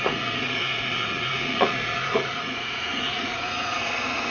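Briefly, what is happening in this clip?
Electric rotary polisher with a foam buffing pad running steadily at its slowest speed while polishing a plastic headlight lens with polishing compound. It makes a constant whir, with a few light knocks as the pad is worked over the lens.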